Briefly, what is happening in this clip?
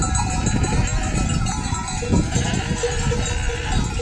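A flock of sheep, the bells hung on the animals clinking steadily.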